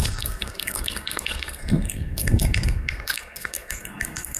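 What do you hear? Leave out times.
Close-miked ASMR mouth sounds: many sharp wet clicks and smacks of lips and tongue.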